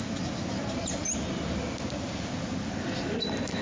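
Chalk squeaking on a blackboard while writing: a short high squeak right at the start, two more about a second in, then a few faint chalk taps over a low room hum.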